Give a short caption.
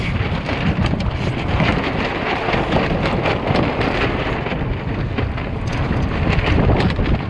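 Strong wind buffeting the microphone of a small open sailing boat under way in fresh wind, a steady rushing rumble, with water rushing and splashing against the hull in many short spatters.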